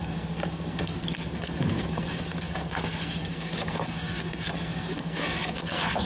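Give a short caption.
Heavy pages of a wallpaper sample book being turned and handled: scattered clicks and a few soft swishes of paper, over a steady low hum.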